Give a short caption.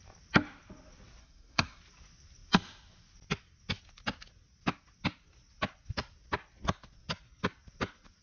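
A large knife chopping into a green tree branch.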